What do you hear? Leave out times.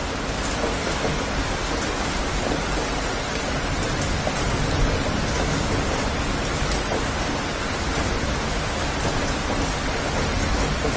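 Steady rain.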